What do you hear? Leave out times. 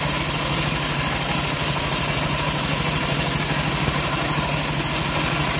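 Homemade band sawmill running steadily, its stationary engine driving the band blade as it rips a teak log lengthwise.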